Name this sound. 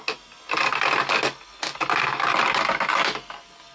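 coins dropping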